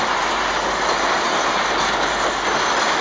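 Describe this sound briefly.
2TE10M diesel locomotive hauling a freight train.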